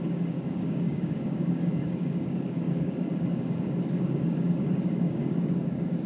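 Steady drone inside the cabin of a Boeing 777-200ER in flight after takeoff: engine and airflow noise, deep and even.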